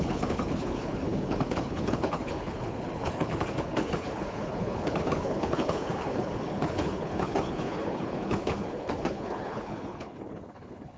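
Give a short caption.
Narrow-gauge train carriages rolling past close by, wheels clicking and rattling over the rail joints.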